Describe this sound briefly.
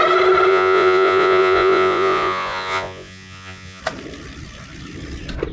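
Electric-bike hub motors whining under throttle on the newly wired two-motor system.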